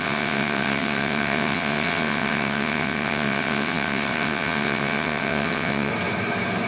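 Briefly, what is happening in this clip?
Steady drone of commercial kitchen equipment, a gas grill's burners and ventilation fan humming with several unchanging tones.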